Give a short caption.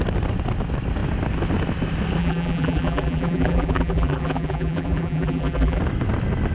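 Kymco AK550 maxi-scooter riding with heavy wind rush and engine noise.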